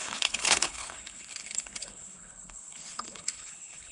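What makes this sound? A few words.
footsteps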